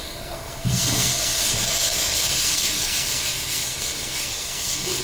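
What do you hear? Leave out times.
A duster rubbing chalk off a blackboard.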